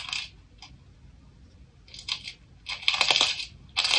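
Graphite pencil shading on paper: short spells of dry, scratchy strokes, one just after the start, another a little after two seconds, and a longer, louder run about three seconds in.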